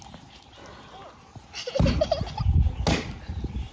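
Cast iron wok knocked against the dirt ground to shake out burnt wheat-straw ash: two sharp knocks, about two seconds in and a second later, the first the loudest. The ash is sticking and won't knock out.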